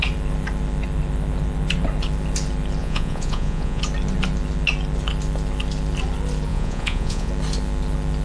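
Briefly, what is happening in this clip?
Close-miked chewing and lip smacking of a man eating rice and curry by hand: scattered short wet clicks and smacks over a steady low hum.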